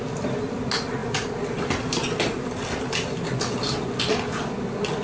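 Plastic snack packet crinkling in the hand, a few short scattered crackles, over a faint steady hum.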